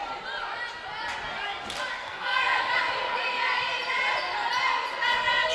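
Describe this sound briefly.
A basketball being dribbled on a hardwood gym floor, with a few sharp bounces, under the voices and shouts of spectators and players in the gym.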